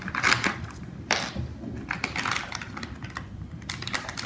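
Plastic cat-treat packet crinkling quietly in the hands as it is opened, in short, irregular rustles.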